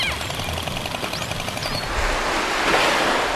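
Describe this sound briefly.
Killer whales (orcas) breathing at the surface of an ice lead.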